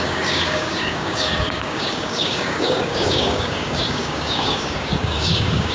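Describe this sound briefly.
Birds chirping over and over in short calls, against steady outdoor background noise.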